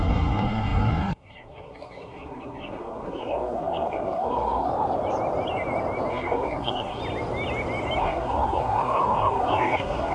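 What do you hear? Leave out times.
Steady road and engine noise of a car driving in city traffic, with a pitch that rises and falls now and then.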